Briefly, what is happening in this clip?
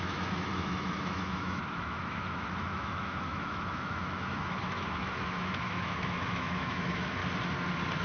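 HO scale model passenger train running along its track, a steady hum with rolling wheel noise.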